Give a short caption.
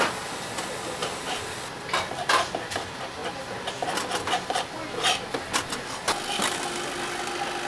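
Wooden pestle grinding and scraping a paste in a ridged ceramic mortar (suribachi).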